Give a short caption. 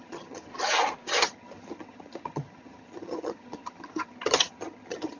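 Wooden jigsaw pieces clicking and sliding on a tabletop as hands sort and fit them.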